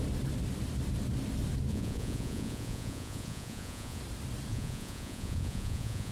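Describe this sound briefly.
Rolling thunder over steady rain.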